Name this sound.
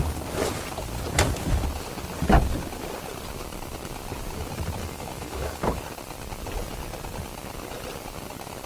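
boat hatch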